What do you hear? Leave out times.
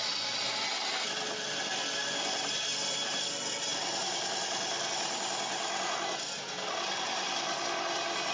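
Power saws cutting wood in a string of short, abruptly cut clips.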